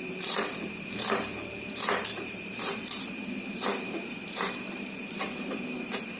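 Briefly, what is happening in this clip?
Kitchen knife chopping celery on a plastic cutting board.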